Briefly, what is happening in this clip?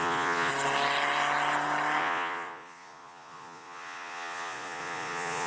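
Renault 5 GT Turbo's turbocharged four-cylinder engine driven flat out up a hill-climb course, revving hard and changing gear, its pitch climbing and dropping again and again. It comes in three loud swells as the car approaches and passes.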